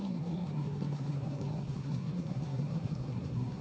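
Alcohol-burning dragster engine idling steadily, a loud, even low rumble with no revving.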